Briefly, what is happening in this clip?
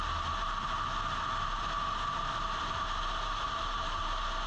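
A vehicle running at a steady speed: a constant engine-and-road drone whose pitch does not rise or fall.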